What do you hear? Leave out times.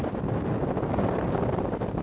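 Strong wind buffeting the camera's microphone.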